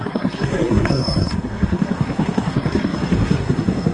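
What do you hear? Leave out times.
A vehicle engine running steadily, heard from inside the vehicle's cabin.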